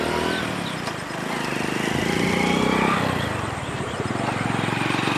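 A motor engine running, its pitch shifting up and down and loudest about halfway through, with faint bird chirps over it.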